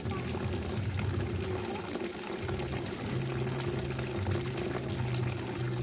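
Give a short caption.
Water running steadily from a garden hose into a plastic tub as the tub fills.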